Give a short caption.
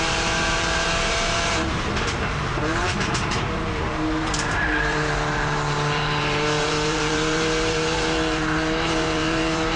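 In-car sound of a Mercedes-AMG CLA45 race car's turbocharged 2.0-litre four-cylinder engine under full throttle.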